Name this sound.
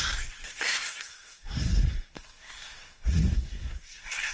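thumps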